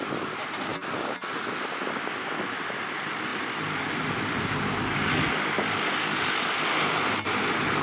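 Twin turboprop engines and propellers of a Bombardier Dash 8 Q300 airliner running steadily, then growing louder and fuller about halfway through as power comes up for take-off.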